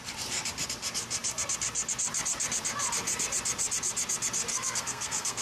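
Felt-tip marker scribbling quickly back and forth on paper to fill in a drawn heart. The scratchy strokes come evenly, about seven a second, and grow a little louder partway through.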